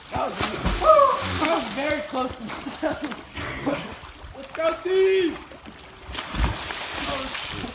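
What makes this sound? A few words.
water splash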